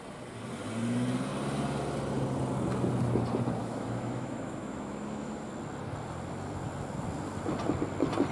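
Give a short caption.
Road traffic: cars passing on the road.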